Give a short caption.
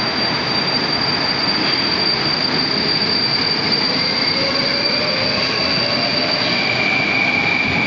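Moskva-2020 metro train pulling out of the station.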